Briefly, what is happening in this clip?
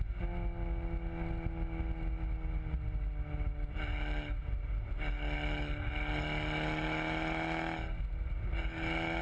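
VW Golf R's turbocharged four-cylinder through a Borla exhaust, accelerating hard on track.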